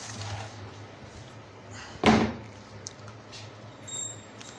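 Rustling of cardboard and fabric as a folded suit is lifted out of its box, then a single loud knock about two seconds in as the empty cardboard box is set down on the table. A low steady hum runs underneath.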